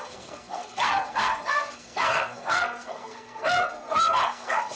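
Dog barking repeatedly: about eight short barks in uneven bunches, with brief gaps between them.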